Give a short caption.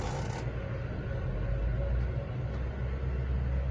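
Xinchai 4E30Y51 diesel engine of a 50 hp tractor idling steadily, heard from inside the cab.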